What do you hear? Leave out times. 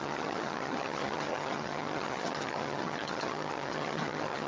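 Steady rush of a fast mountain river running over rocks and riffles.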